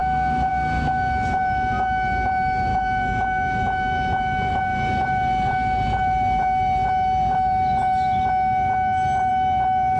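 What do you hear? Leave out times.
Level-crossing warning alarm sounding: a steady high ringing tone pulsing in quick regular beats.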